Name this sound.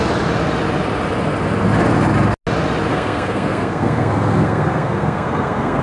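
jet aircraft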